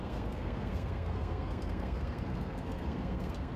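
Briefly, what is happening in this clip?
A low, steady engine hum over a constant wash of outdoor noise.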